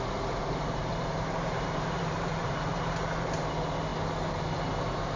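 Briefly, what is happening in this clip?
Lorry's diesel engine running steadily at low revs, heard from inside the cab as the truck creeps forward at walking pace.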